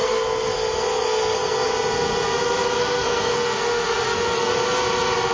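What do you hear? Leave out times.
Small hexacopter's six 2300 kV brushless motors and propellers whining steadily in flight: several close tones at once, the pitch wavering and dipping briefly a couple of times as the throttle changes.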